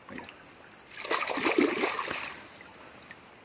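Water splashing as someone wades through a shallow creek, a burst of about a second and a half in the middle.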